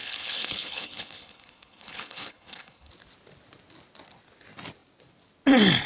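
Grass and the cow's tether rope rustling against the phone's microphone, loudest in the first second, then softer scattered rustles. Near the end comes one sudden loud short sound that slides sharply down in pitch.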